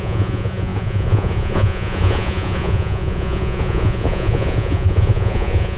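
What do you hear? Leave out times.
Side-by-side UTV engine running steadily as the machine drives a rough trail.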